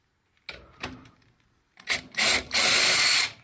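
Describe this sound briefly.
A power drill spinning a 13 mm socket on a burner mounting nut: a few knocks and two short blips of the motor.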